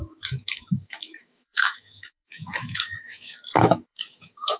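Close-up eating sounds of chicken leg in gravy with rice: scattered wet chewing and lip smacks, with one sharp, louder click about four seconds in.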